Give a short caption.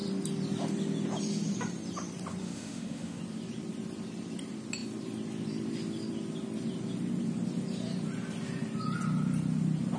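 Scattered light clinks of a spoon against a plate while eating, with chickens clucking in the background.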